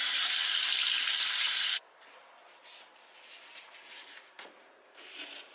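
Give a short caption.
Bathroom faucet running and splashing while a face is rinsed at the sink.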